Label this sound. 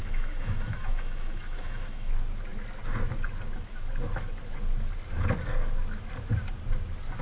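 kayak paddle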